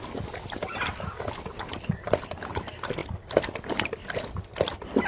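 Blue-and-gold macaw gnawing at a green fruit: irregular sharp beak clicks and crunching knocks, a few a second.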